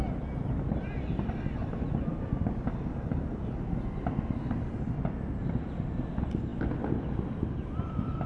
JK Building, Belo Horizonte - Happy New Year 2020 in Belo Horizonte (Brazil)
Some fireworks and screaming for New Year 2020.
Recording from the 14th floor in the center of Belo Horizonte(Brazil), JK building.
Recorded by a AB Setup B&K4006
Sound Devices 833
Sound Ref: AB BR-191231T01
GPS: -19.923656, -43.945767
Recorded at midnight on 31st of December 2019
Região Sudeste, Brasil